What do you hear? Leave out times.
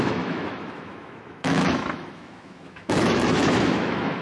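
A 49-shot 500-gram consumer fireworks cake (1.4G) firing.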